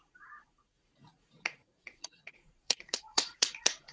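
Several people snapping their fingers over a video call as applause for a poem just read. The snaps start sparsely about one and a half seconds in and grow quicker and louder near the end.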